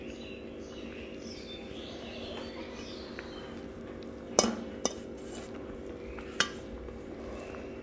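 Fingers mixing rice and fish curry on a stainless steel plate, with three sharp clinks against the plate about halfway through and near two-thirds in, over a steady low background hum.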